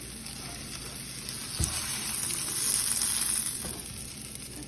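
Steady sizzling of food frying in a pan on the stovetop, with one knock a little before two seconds in and the sizzle swelling about three seconds in before easing off.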